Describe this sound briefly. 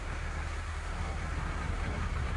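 A truck engine running steadily.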